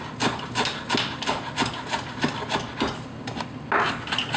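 Kitchen knife chopping fresh cilantro on a wooden cutting board: a quick run of light taps, about three a second, with one sharper knock near the end.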